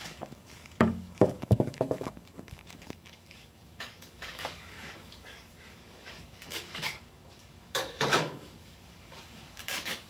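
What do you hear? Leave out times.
Rustling and crinkling as a worn laundry bag is handled and pulled open.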